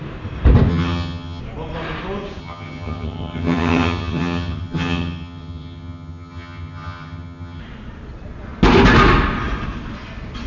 mettmann, kirchplatz, mittags
beladen eines getränkelastwagens, schritte auf kopfsteinpflaser, kirchglocken, mittags
- soundmap nrw
project: social ambiences/ listen to the people - in & outdoor nearfield recordings